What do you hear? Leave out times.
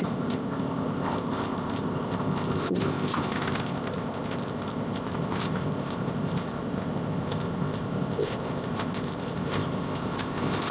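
Jeep engine running low and steady while crawling the trail, heard from inside the cab, with sharp clicks and rattles inside the vehicle.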